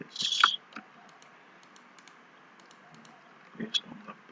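Clicking of a computer mouse and keyboard: a short, dense clatter of keys about half a second in, then a few scattered sharp clicks, with another small cluster near the end.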